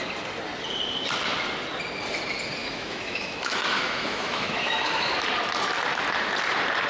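Badminton rally: three sharp racket-on-shuttlecock strikes, the loudest about three and a half seconds in, with short shoe squeaks on the court mat between them. Crowd noise then swells in the hall for the last few seconds.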